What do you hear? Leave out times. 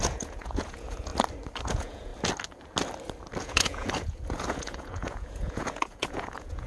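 A hiker's footsteps crunching on a rocky, gravelly trail at a steady walking pace.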